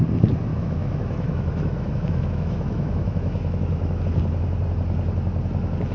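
Tugboat engine running with a steady low drone.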